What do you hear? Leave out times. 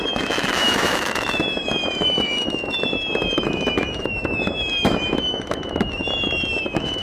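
Many New Year's fireworks going off at once: a dense, continuous crackle of firecrackers and bangs.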